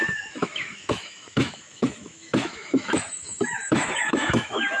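Machete blows chopping into a felled palm trunk to cut out the palm heart, sharp chops coming about two a second.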